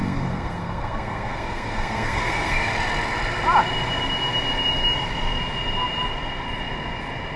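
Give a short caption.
Road traffic passing close to a moving bicycle, with wind rumbling on the microphone.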